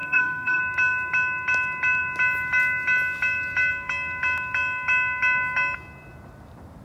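Railroad grade-crossing warning bell ringing about three strikes a second as a train approaches, each strike fading quickly. The bell stops suddenly about six seconds in, leaving a low steady rumble underneath.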